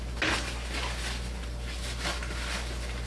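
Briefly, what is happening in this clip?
Clunks and clatter of things being handled and set down indoors.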